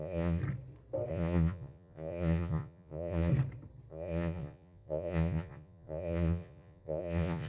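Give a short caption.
Top-loading washing machine agitating a soapy load.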